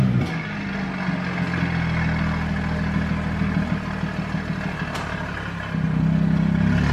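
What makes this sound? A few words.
car engine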